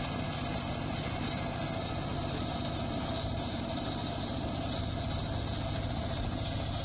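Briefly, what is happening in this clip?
Engine-driven homemade circular sawmill running steadily, its large blade ripping a trembesi (rain tree) log lengthwise.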